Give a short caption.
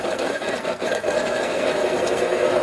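Linemar J-2734 toy steam engine running with a fast, continuous rattle from its loose tinplate parts. The racket comes from everything being so sloppy, with the engine fixed down only by little tabs.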